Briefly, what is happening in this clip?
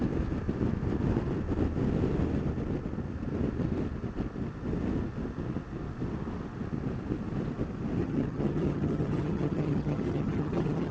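BMW F850GS motorcycle's parallel-twin engine under way, accelerating and shifting up from third to fourth gear, mixed with wind noise buffeting the camera microphone.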